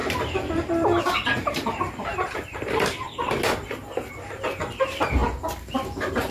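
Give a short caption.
A group of chickens clucking steadily as they feed, with scattered sharp taps of beaks pecking grain from a wooden trough.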